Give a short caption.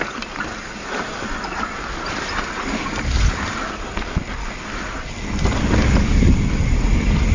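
Mountain bike riding down a dirt trail: tyres running over the ground and the bike rattling and knocking over rough spots, under wind buffeting the camera's microphone.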